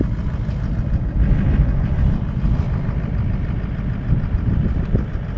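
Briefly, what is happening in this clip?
A motor vehicle's engine running, a steady low rumble.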